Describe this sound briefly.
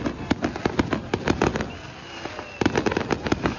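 Aerial fireworks shells bursting, each sharp bang trailing off in crackle and echo.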